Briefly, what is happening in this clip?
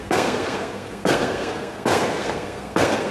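Fireworks going off.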